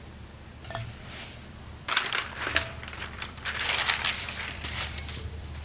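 Plastic cling film crinkling as it is handled, in two spells of crackling, about two seconds in and again about three and a half seconds in.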